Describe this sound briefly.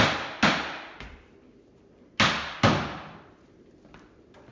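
A scrub brush clogged with goo knocked hard against a block of wood to shake it clean.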